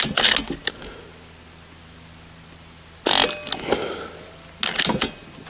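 A .22 BARRA 1100Z PCP air rifle firing a single shot with a sharp crack about three and a half seconds in, the fading tail of an earlier shot at the very start. Each shot is followed by a quick run of sharp metallic clicks as the action is worked to chamber the next pellet.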